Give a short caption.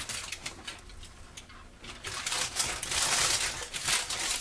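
Aluminum foil crinkling and crackling as it is peeled away from a slab of set candy, stopping and starting with a few quieter pauses.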